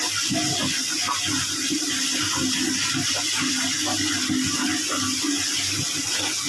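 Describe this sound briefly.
Water running steadily, with small splashes and dribbles throughout.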